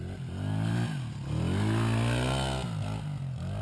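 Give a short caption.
A dirt bike and an ATV riding laps on a tight circular dirt track, their engines revving up and dropping back over and over.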